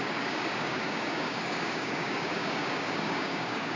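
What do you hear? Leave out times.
Steady, loud rushing noise of a poultry evisceration line: water sprays rinsing chicken carcasses on an overhead shackle conveyor, mixed with the line's machinery running.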